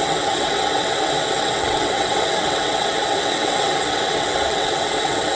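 Handheld propane torch burning with a steady hiss while its flame is held on bismuth chips being melted in a steel can.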